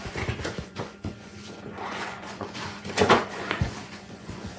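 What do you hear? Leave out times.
Rustling of a hardback picture book and bedcovers as the book is handled and lowered onto the duvet.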